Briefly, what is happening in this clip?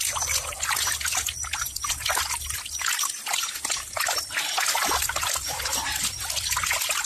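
Hands digging into a wet mud bank and scooping shallow muddy water, with irregular splashes, trickles and wet squelches.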